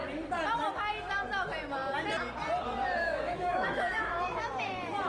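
Women talking and chattering over one another.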